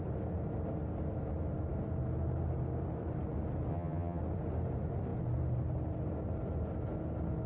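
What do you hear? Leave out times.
Yamaha MT-07's 689 cc parallel-twin engine pulling steadily in fifth gear at highway speed, its pitch slowly rising as the bike gains speed, heard from the rider's seat.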